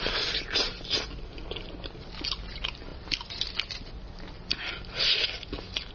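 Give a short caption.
Close-miked biting and chewing of spicy braised pork elbow, the meat and skin gnawed off the bone in a steady run of smacks and clicks.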